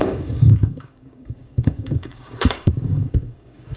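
Irregular sharp clicks and dull knocks, with the loudest ones about two-thirds of a second in and again near three seconds in.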